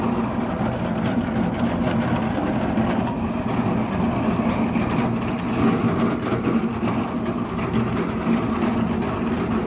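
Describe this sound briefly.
Tractor-mounted Sitara multi-crop reaper cutting wheat: a dense, steady mechanical clatter of the reciprocating cutter bar and conveyor over the running tractor engine.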